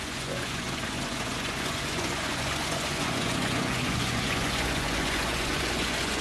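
Small roadside waterfall: spring water splashing steadily down over rocks and onto hands held in the flow. A low steady hum sits underneath.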